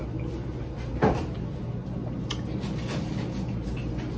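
A single knock a little under one and a half seconds in, then a few faint clicks, over a quiet, steady room hum.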